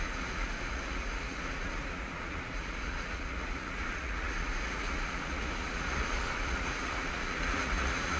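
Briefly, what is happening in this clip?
Motorcycle riding along an open road, heard from a camera on the bike: a steady rush of wind over the microphone with the engine running underneath.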